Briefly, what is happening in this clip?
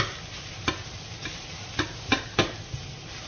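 Metal slotted turner scraping and clinking against a stainless steel wok while stir-frying ground beef with onions, over a steady sizzle.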